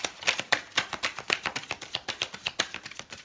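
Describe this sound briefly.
A deck of tarot cards being shuffled, a fast run of crisp card clicks that fades out.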